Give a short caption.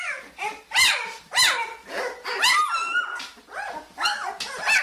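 A litter of 16-day-old puppies yipping, squeaking and whining, many short high-pitched cries overlapping without a break.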